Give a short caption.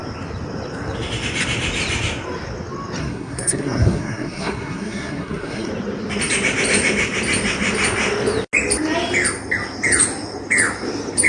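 Jacobin cuckoo (pied cuckoo) calling.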